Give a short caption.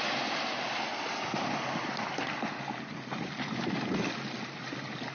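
Yamaha 200 HPDI two-stroke outboard running on a flats boat as it comes closer.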